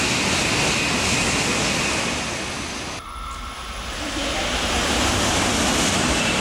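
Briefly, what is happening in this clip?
A 700 series Shinkansen (Nozomi) passes through the station at speed without stopping.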